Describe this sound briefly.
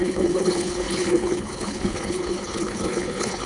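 Diesel fuel rushing out of a hose into a tracked loader's fuel tank, fed by a hand-cranked Fill-Rite rotary vane pump.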